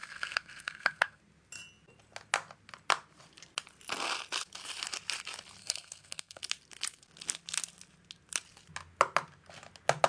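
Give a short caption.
Dry hamster food and treats rustling and crunching as they are handled and scooped with a spoon, mixed with sharp clicks and taps of plastic containers. It is a close, busy patter of many small clicks over a rustling hiss.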